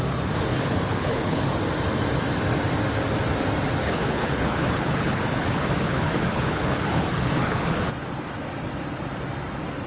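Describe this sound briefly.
Steady rushing cockpit noise of an Embraer Legacy 600 business jet in flight, airflow and air-conditioning hiss with no distinct tones.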